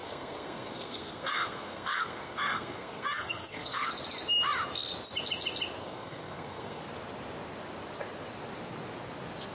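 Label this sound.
songbird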